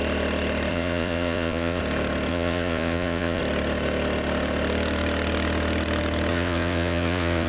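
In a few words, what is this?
ATV engine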